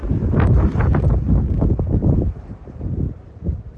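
Wind buffeting the microphone in strong irregular gusts, a low rumble that is loudest for the first two and a half seconds and then drops away to a lighter rumble.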